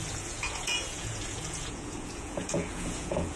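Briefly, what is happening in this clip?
Chopped onions sizzling in hot oil in a kadhai, stirred with a metal spatula.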